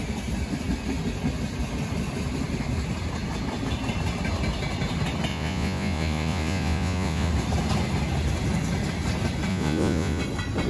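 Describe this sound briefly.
Freight train wagons rolling past at close range: steady clickety-clack of wheels over the rail joints over a low rumble.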